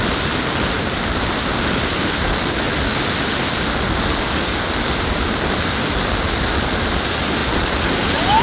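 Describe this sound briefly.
Wind rushing over the Skywalker X-8's onboard camera while it glides.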